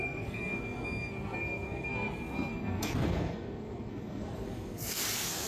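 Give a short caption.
NSW TrainLink H set (OSCAR) door-closing warning.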